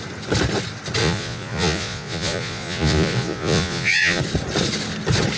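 Repeated thumps of people bouncing and landing on a wet trampoline mat, with a girl's high squeal about three and a half seconds in.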